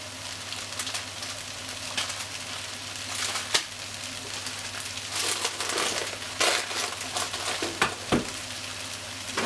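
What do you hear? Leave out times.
Noodles, pork and onion sizzling in a hot frying pan as they are stir-fried with wooden chopsticks.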